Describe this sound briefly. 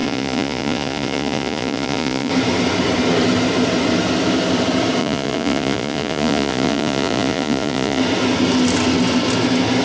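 A steady machine hum, a fan-like drone with several held low tones, with a few faint ticks now and then.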